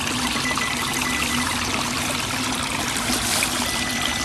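A small creek waterfall trickling and splashing in a steady flow.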